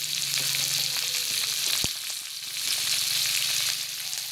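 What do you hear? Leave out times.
Garlic sizzling in butter in a hot wok, a steady frying hiss.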